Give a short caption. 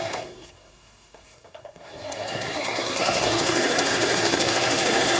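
Electric domestic sewing machine stitching a seam through cotton print and satin layers, in three runs with two short stops between them.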